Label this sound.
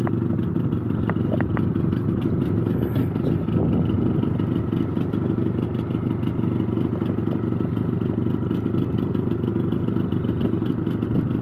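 outboard motor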